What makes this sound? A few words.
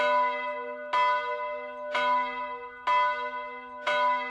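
church bell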